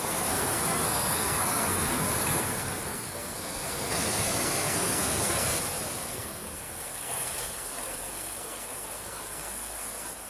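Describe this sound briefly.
Steady rushing of water pouring over a small river weir.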